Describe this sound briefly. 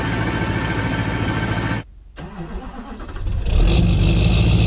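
Cold 6.6-litre LBZ Duramax V8 turbo diesel in a 2006 GMC pickup running steadily just after a cold start at well below zero.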